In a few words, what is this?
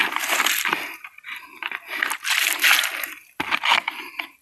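footsteps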